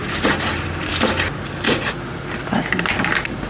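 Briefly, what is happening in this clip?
Kitchen knife chopping on a wooden cutting board.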